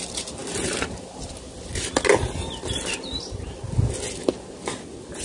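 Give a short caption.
A metal ladle scraping and knocking against a steel bowl and a large metal pot as soaked rice is pushed into boiling water: scattered clicks and clinks over a low rumble.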